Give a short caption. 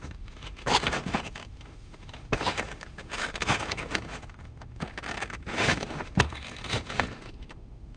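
Footsteps walking over loose rocks: each step is a crunching clatter of stones shifting underfoot.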